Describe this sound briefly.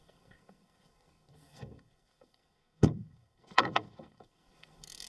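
Spinning reel's drag buzzing briefly as a hooked lake trout pulls out line.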